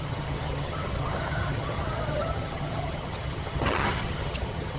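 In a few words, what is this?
outdoor ambience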